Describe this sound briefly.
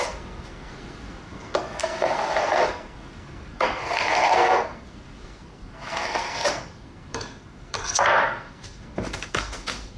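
Baking paper rustling and crinkling in several long swishes as it is handled.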